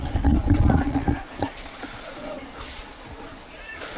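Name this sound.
knocking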